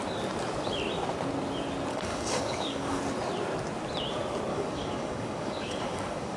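A bird calling repeatedly in short, high, downward-slurred chirps, roughly one a second, over a faint outdoor background. A single sharp click comes about one and a half seconds in.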